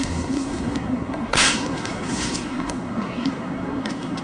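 A small cardboard product box being handled, with one sharp snap or tap about one and a half seconds in and faint rustling around it.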